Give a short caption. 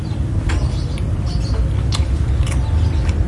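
Mouth sounds close to the microphone: irregular wet clicks and smacks as fingers are put to the lips, over a steady low hum.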